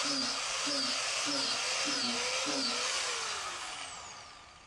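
Makita high-speed angle grinder fitted with a drill bit, boring plug holes into a tan oak log, its sound pulsing regularly about twice a second. About three seconds in it is switched off and its whine falls away as it spins down.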